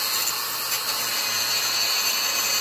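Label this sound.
angle grinder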